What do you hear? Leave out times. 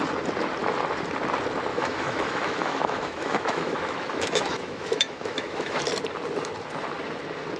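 Steady rushing noise of a loaded fat bike being ridden over a sandy dirt track, tyre and wind noise together, with a few sharp clicks and rattles from the bike.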